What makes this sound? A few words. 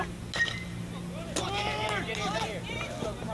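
voices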